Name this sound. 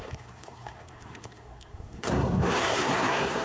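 splash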